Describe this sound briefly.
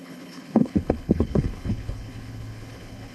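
Milling machine running with a steady motor hum while an end mill cuts a small radius in a workpiece turned by hand on a rotary table.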